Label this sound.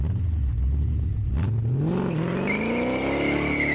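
car engine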